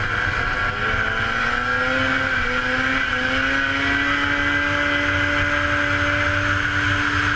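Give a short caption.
1977 Polaris TX-L snowmobile's two-stroke engine running hard at high revs.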